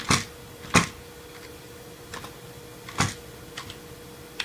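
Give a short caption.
Dell USB keyboard being typed on slowly: about a dozen separate key clicks at an uneven pace.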